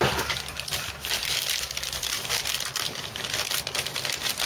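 Plastic packaging being crinkled and crackled by hand, with a sharp click just after the start.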